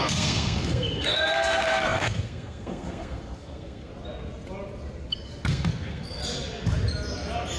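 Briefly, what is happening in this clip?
Volleyball game sounds echoing in a large gymnasium: players' shouts and calls, with the ball being struck and bouncing on the hardwood floor.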